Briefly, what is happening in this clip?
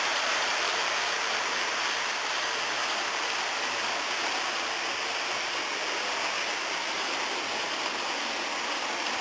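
HO-scale model train, a 4-8-2 Heavy Mountain steam locomotive pulling passenger cars, running on the layout's track with a steady rolling rush of wheels on rail.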